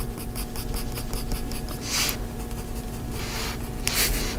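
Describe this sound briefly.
Coloured pencil scratching on toned gray drawing paper in quick short strokes.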